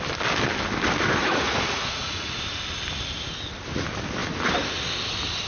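Nylon sleeping gear rustling as it is handled. A few short rustles and knocks come first, then a steady soft hiss that dips for about a second and starts again.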